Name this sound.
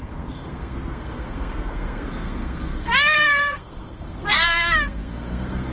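cat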